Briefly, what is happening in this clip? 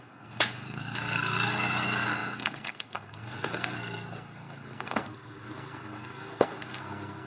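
Toyota Tundra pickup crawling slowly over a rocky trail: the engine runs at low revs while the tyres crunch over loose rock. Sharp knocks of stone stand out.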